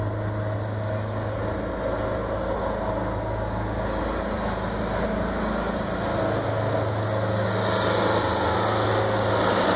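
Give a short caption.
Grumman HU-16 Albatross's twin radial engines and propellers in a low flyby.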